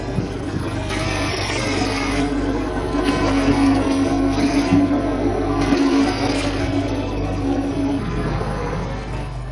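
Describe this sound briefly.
Carpet-cleaning extraction machine running steadily with a hum, its vacuum drawing through the hose as the cleaning wand works the carpet.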